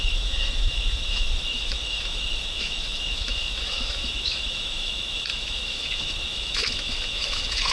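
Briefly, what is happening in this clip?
Steady chorus of night-calling insects, two high even tones that never break, over a low rumble.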